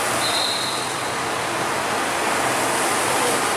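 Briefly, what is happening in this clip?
Mercedes-Benz Citaro city buses driving past, their engines humming steadily under tyre and road noise.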